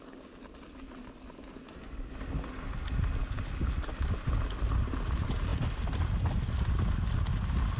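Mountain bike riding down a rough trail: wind on the microphone and tyre rumble grow louder as speed builds from about two seconds in. From about two and a half seconds in, a high squeal comes and goes in short stretches, typical of disc brakes being dragged on a descent.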